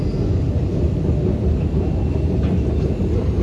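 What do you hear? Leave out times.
Steady low rumble and hum of a London Underground station escalator being ridden.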